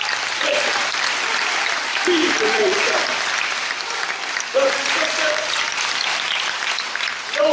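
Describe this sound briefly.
Audience applauding steadily, with scattered voices calling out and talking within the crowd.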